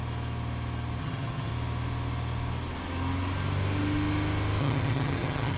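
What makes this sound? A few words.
car engine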